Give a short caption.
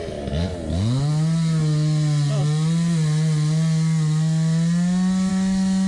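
Two-stroke chainsaw cutting wood, running at high revs. Its engine note drops sharply and climbs back several times.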